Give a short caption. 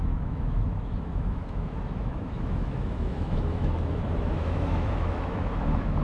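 City street traffic and road noise heard from a moving bicycle.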